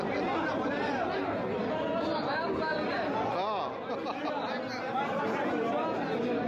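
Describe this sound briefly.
Many men talking at once: steady overlapping chatter of a crowded room.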